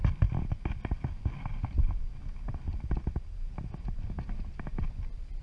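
Fly line being stripped in by hand on a fly rod: irregular soft clicks and knocks with low handling thuds as the line is pulled through the fingers and guides.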